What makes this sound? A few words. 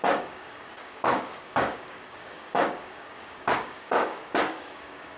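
knocking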